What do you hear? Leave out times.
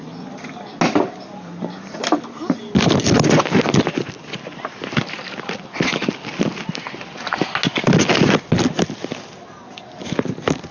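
Plastic water bottle being flipped and landing, knocking and clattering on the ground in five or six separate bursts, mixed with knocks from the camera phone being handled.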